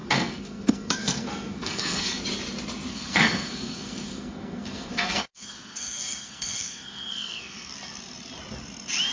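Steel exhaust pipes knocking and clanking as the muffler assembly is lifted and moved. Then an angle grinder grinds a steel exhaust pipe in short bursts, its whine falling each time the trigger is let go.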